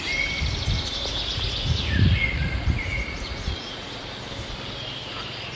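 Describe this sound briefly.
Several birds singing.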